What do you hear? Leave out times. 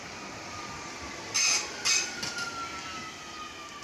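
Metrovalencia series 4300 electric train arriving.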